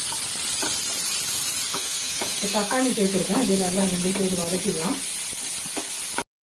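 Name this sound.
frying food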